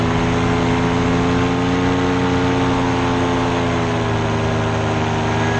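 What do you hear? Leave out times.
Paramotor engine and propeller running steadily in flight.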